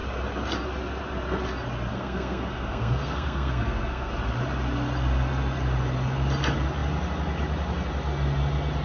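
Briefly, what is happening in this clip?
Heavy diesel engines of construction machinery running steadily, with the engine note rising and falling now and then as it works under load.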